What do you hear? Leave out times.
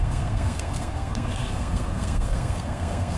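Steady low background rumble with a few faint clicks.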